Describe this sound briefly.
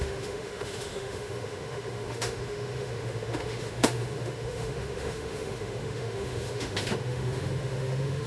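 Plastic PC monitor being handled, turned over and set down on a foam mat: a few short knocks and clicks of its casing over a steady background hum.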